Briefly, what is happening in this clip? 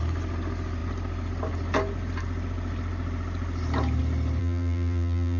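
Bobcat E35 mini excavator's diesel engine running steadily while its hydraulic arm and bucket dig into a beaver dam.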